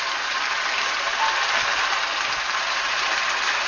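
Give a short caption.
Hot oil in a nonstick wok sizzling with a steady crackle as white sauce is poured over the pasta and sautéed carrots and capsicum.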